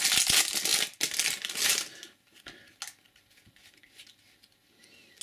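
Plastic wrapper around a pack of trading cards crinkling loudly as it is pulled open, for about two seconds. Then it goes quiet, with a few faint clicks as the cards are handled.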